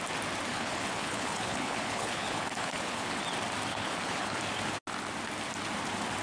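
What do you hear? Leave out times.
Low, steady outdoor hiss with scattered soft ticks and clicks.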